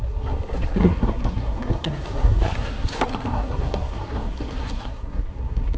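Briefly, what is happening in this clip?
Wind rumbling on the microphone over water splashing and lapping around outrigger canoes at sea.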